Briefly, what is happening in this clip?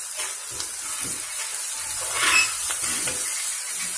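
Sliced onions and green chillies sizzling in hot oil in a kadai, with a spatula stirring and scraping them against the pan in irregular strokes, a few of them louder.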